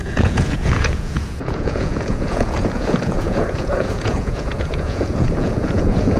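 Wind buffeting the microphone outdoors. A louder stretch cuts off abruptly under half a second in, then steady wind noise continues with faint footsteps on a frozen, snow-dusted dirt track.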